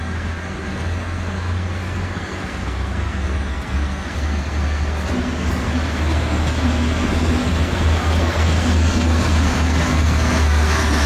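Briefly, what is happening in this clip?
Network Rail Multi-Purpose Vehicle (MPV) with tank modules passing slowly through the station, its diesel engines running with a low steady drone that grows louder as it draws level.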